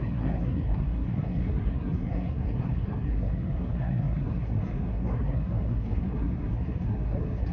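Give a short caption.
Steady low roar inside the cabin of an Airbus A319 airliner, its engines and the rushing airflow heard from a window seat over the wing as it descends. Indistinct passenger voices murmur underneath.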